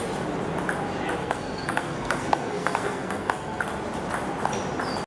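Table tennis ball ticking sharply and irregularly, a dozen or so clicks of ball on table and bat over a few seconds, over a murmur of voices in the hall; the sound cuts off suddenly just before the end.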